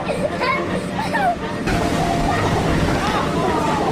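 Young children's voices calling out and squealing as they play, over the steady background noise of a large play hall. About two seconds in, the background changes to a louder low rumble.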